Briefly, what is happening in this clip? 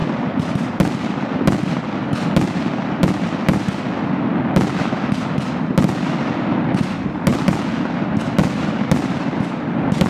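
Aerial fireworks display.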